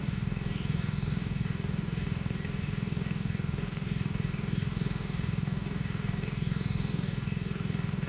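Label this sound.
engine, birds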